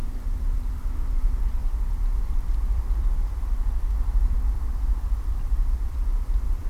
19:20 Walberswick, Halesworth, Suffolk Coastal Area - wetland ambience